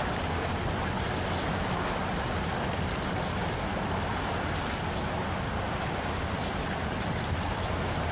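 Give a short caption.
Steady rushing and lapping of Mississippi River floodwater spilling over its bank, mixed with wind buffeting the microphone.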